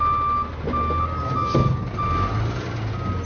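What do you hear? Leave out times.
Recycling garbage truck's diesel engine running steadily while its front lifting equipment works, with scattered clanks and knocks.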